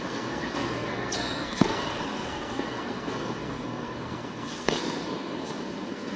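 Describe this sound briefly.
Tennis ball struck back and forth in a rally on an indoor hard court.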